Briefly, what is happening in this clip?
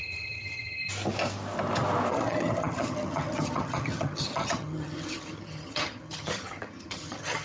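Metal tools and hardware clinking and knocking as they are handled, with scattered sharp clicks.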